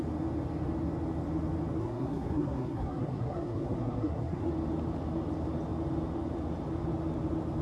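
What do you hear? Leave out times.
Boeing 737-800 cabin noise from a forward seat: the CFM56-7B engines running at climb power, a steady, loud drone with several unchanging low hums layered over rushing air, the fan's buzzsaw tone.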